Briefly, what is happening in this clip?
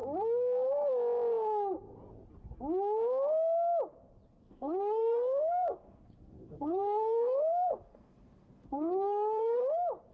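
Spotted hyena calling in a whooping bout.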